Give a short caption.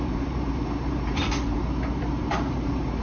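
Steady low hum of a room with a ceiling fan running, with a few light clicks and knocks scattered through.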